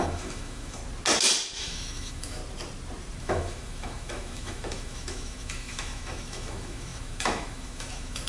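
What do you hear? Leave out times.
Small screwdriver prying at a steel snap ring in a ZF8HP70 transmission clutch drum.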